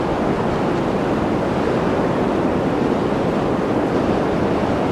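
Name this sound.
wind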